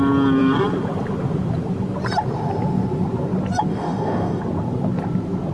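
Whale calls heard underwater. A long, low held call ends about a second in. Then come two short, sharp calls about a second and a half apart, each running on into a brief higher held tone, over a steady wash of water noise.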